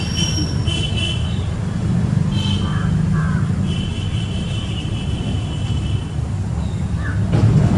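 Birds calling in the background, short high chirps and trills with a few lower calls, over a steady low rumble.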